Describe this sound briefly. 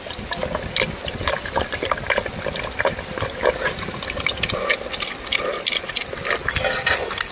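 A pig eating wet mash from a bowl: a busy, irregular run of wet slurps, chomps and smacks.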